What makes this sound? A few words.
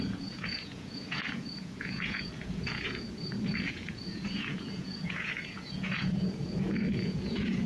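cricket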